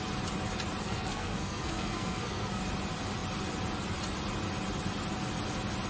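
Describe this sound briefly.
TG-CC-200 kitchen waste composting machine running, its motor turning the mixing shaft through the compost.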